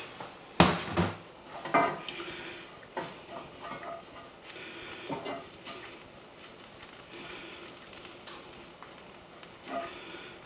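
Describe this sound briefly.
A wooden spoon stirring and scraping breadcrumbs around a frying pan on the stove. Early on comes a quick run of about eight sharp strokes as salt and pepper go in.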